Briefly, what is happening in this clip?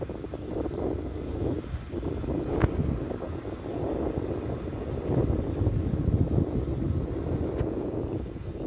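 Wind buffeting the microphone over the steady rumble of a vehicle moving along the road at a runner's pace.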